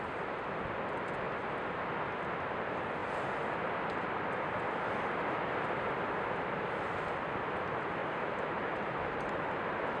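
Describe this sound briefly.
Niagara Falls in winter: the steady, unbroken rushing noise of the waterfall.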